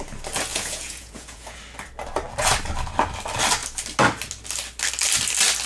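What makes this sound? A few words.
card pack wrapper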